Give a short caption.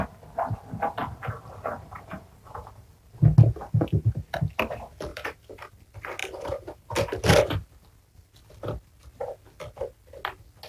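Kittens scampering and pouncing.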